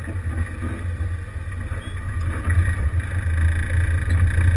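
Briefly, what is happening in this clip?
1988 Jeep Wrangler YJ's engine running at low revs while crawling over a rocky trail, a steady low rumble that swells and eases with the throttle, with a few knocks from the vehicle on the rocks.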